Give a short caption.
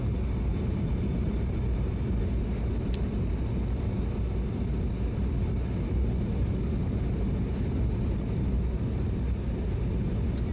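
Steady cabin noise of a Boeing 737-800 descending on final approach with flaps extended: a low, even rush of airflow and engine noise with faint steady high-pitched tones above it.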